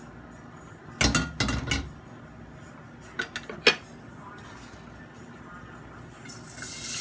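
Aluminium wok clattering on the gas stove's grate as it is set back down after swirling the oil, followed by two sharp clicks. About six and a half seconds in, chopped onion hits the hot oil and a steady sizzle starts.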